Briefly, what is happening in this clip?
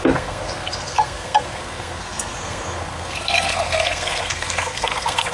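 Coffee being poured into a mug.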